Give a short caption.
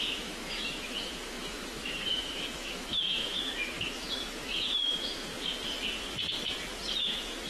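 Songbirds chirping and singing outdoors, many short overlapping calls throughout.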